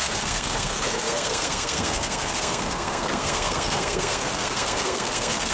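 Fish cakes deep-frying in hot oil: a steady sizzle full of rapid crackles.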